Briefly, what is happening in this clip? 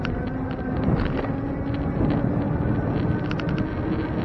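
Wind buffeting the microphone on a moving bicycle over a steady road rumble, with a few sharp knocks.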